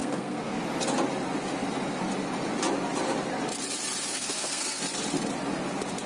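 Steady running noise of dal-processing machinery, with a few light clicks and a loud high hiss lasting about a second and a half, starting about three and a half seconds in.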